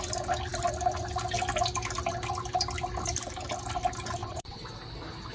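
Water trickling and splashing from a PVC return pipe into a plastic reservoir bucket, the hydroponic pipes draining after the pump has been switched off. It cuts off abruptly a little before the end.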